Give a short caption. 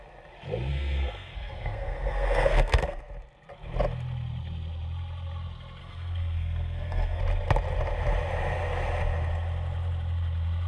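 A shellfish dredge being towed over a sandy seabed, heard underwater.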